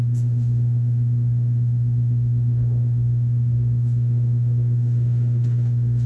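Steady low electrical hum, one constant low tone with a fainter one above it, over quiet room tone, with a few faint soft rustles.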